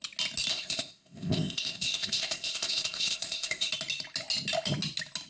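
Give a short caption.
Metal spoon stirring a powdered drink in a glass jar of water, clinking rapidly against the glass.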